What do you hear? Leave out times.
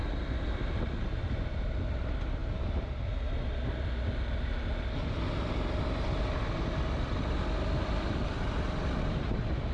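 Honda NC700X's 670 cc parallel-twin engine running at a steady cruise of about 60 km/h, heard through heavy wind rush on the onboard camera's microphone.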